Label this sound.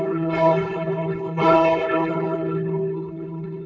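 church bell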